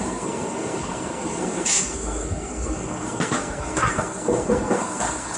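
Aluminium steamer pot lid being set back on, with a sharp metal clank about one and a half seconds in and several lighter knocks after, over a steady hiss of steam from the pot.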